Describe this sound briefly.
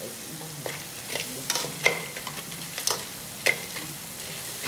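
Small crabs frying in a large pan with a steady sizzle, broken by frequent sharp scrapes and knocks as a metal spatula stirs and turns them against the pan.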